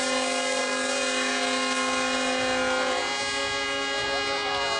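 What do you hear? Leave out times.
Ship's horn sounding one long, steady blast to mark a ship's launch down the slipway.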